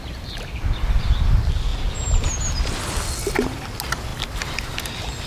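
A spinning reel and rod being handled: several sharp clicks in the second half, over a low outdoor rumble, with a brief high bird chirp about two seconds in.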